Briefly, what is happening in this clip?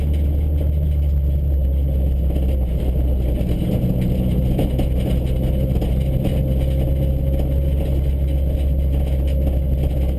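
Car engine and tyre noise heard from inside the cabin while driving on a dirt track.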